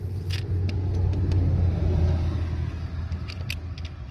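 A passing road vehicle: a low rumble that swells to a peak about two seconds in and then fades. A few light clicks and rattles sound over it.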